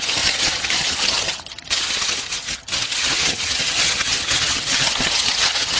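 Clear plastic bubble-wrap packaging crinkling and crackling as it is handled and pulled off a camcorder, in a dense run of small crackles with a couple of brief lulls.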